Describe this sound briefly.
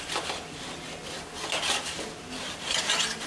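Metal spatula scraping under baked sugar cookies on a dark metal baking pan and clinking against it, in a series of short irregular scrapes.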